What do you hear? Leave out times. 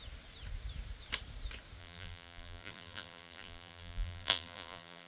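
A knife chopping at a bamboo pole: a string of sharp, irregularly spaced knocks.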